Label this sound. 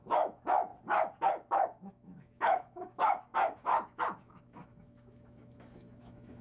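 dog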